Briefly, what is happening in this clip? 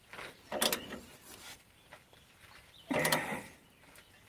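Socket ratchet tightening the lower shock absorber mounting bolt.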